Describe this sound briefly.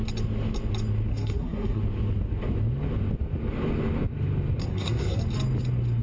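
Turbocharged BMW E36 M3 inline-six heard from inside the cabin at light throttle and low, steady revs, a constant drone.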